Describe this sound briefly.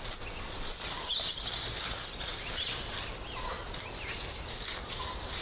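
Several woodland songbirds singing together: high chirps and short falling whistled phrases.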